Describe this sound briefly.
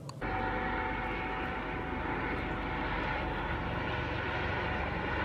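Steady low engine hum of a vehicle.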